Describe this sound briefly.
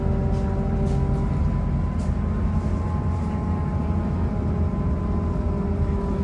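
Scania K280UB city bus under way, heard from inside the passenger cabin.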